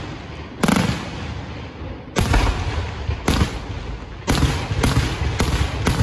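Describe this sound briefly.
Aerial fireworks shells bursting in rapid succession.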